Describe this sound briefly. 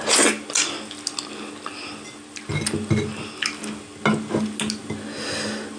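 Close-miked mouth sounds of someone eating ogbono soup and fufu.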